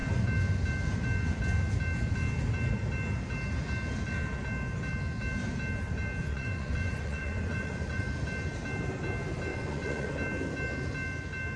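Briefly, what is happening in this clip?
Intermodal freight train passing close by at a grade crossing.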